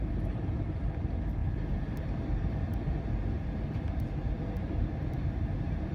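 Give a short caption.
Cabin noise of an Airbus A320 landing: a loud, steady rush and low rumble from the engines and airflow, with faint light ticks now and then.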